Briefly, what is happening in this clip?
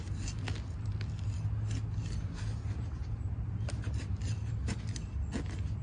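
Metal hand trowel scraping and digging through loose potting soil in a plastic pot, with gloved hands rummaging through the roots. It is a run of irregular scrapes and clicks.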